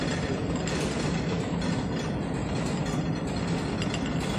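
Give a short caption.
Steady shipboard machinery noise: a constant low hum with a fine, continuous rattle.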